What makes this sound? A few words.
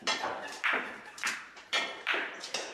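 billiard balls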